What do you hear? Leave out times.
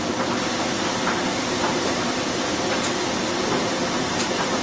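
LG Direct Drive 6 Motion front-loading washing machine in its main wash, the drum tumbling a soapy load with a steady churning and sloshing.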